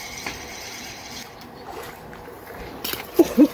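Spinning reel being wound in as a perch is brought to the bank, a faint steady whir that fades out about one and a half seconds in. A sharp knock follows about three seconds in, then a man's voice briefly near the end.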